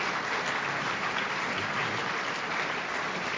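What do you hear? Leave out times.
Audience applauding.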